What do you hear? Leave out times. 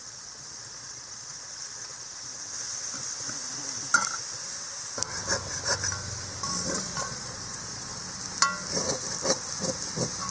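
Masala-coated potato strips sizzling in a little oil in a kadai on a low flame, a steady hiss.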